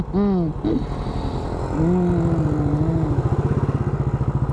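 Motorcycle engine running with a steady, fast pulsing beat, with brief voices over it.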